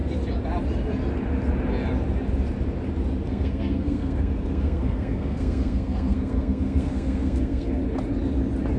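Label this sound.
car engine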